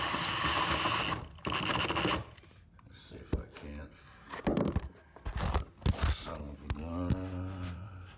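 Cordless drill with a three-inch hole saw running in a long burst and then a short one, spinning in the freshly cut hole. Then come several sharp knocks and clicks as the aluminium plug is worked out of the saw.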